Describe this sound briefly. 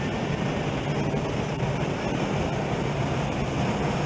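Jet engines of an Airbus A320-family airliner taxiing past at close range.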